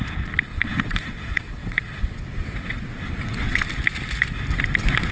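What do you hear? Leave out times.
Armada TST skis swishing and hissing through deep powder snow, with wind buffeting the body-worn camera's microphone and many small knocks and rustles.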